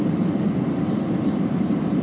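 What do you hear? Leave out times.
Steady low rumble inside an airliner cabin as the plane rolls along the ground after landing.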